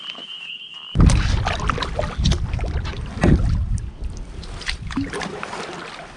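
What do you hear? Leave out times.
Kayak on open water.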